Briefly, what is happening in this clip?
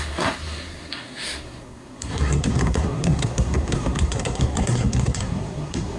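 Fast typing on a MacBook laptop keyboard.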